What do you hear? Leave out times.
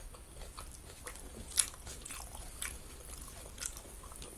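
Close-miked eating sounds: chewing and wet mouth clicks, with scattered small crunches and crackles.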